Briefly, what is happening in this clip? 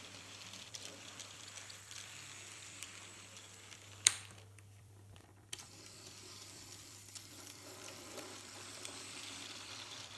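Graham Farish N gauge Class 3F Jinty model locomotive running along the track with a rake of wagons: the faint, steady whirring hiss of its small electric motor and wheels on the rails, over a steady low hum. A handful of sharp clicks, the loudest sounds, break in at intervals.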